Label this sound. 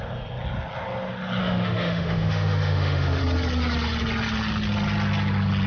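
propeller aircraft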